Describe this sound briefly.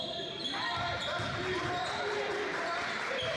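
A basketball being dribbled and bounced on a gym floor during live play, amid indistinct shouting and chatter from players and spectators that echoes through a large gymnasium.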